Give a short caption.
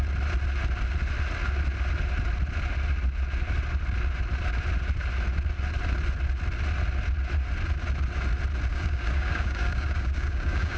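Cruiser motorcycle riding steadily at road speed.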